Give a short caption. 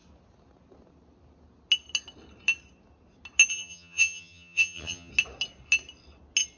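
A metal spoon clinking against a glass mug while stirring a drink.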